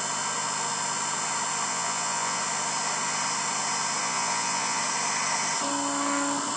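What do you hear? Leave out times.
Emco F1 CNC milling machine spindle running with a steady high whine as a 6 mm spotting drill cuts into a cast iron backplate.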